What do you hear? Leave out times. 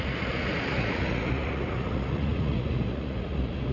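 Wind rumbling steadily on the microphone of a camera riding on a moving bicycle, with the hiss of cars passing on the highway swelling up and fading a few times.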